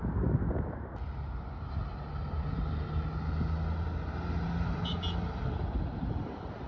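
Diesel engine of a bonneted prime mover hauling a stainless tanker trailer, running with a steady low note as the truck pulls through an intersection and passes close by. A brief high squeak comes about four and a half seconds in.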